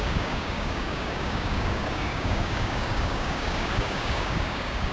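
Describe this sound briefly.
Ocean surf washing onto the beach, with wind rumbling on the microphone.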